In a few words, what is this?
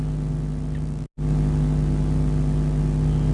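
machine hum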